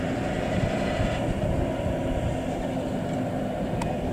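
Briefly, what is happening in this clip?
Electric tram pulling away down the track, its motors giving a steady hum with a low tone over wheel-on-rail rumble, fading as it moves off.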